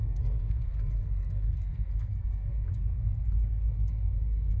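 Car heard from inside the cabin while driving: a steady low rumble of engine and road noise, with light clicks over it.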